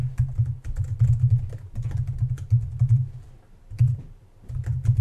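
Typing on a computer keyboard in quick runs of keystrokes, with short pauses about two seconds in and again just after four seconds.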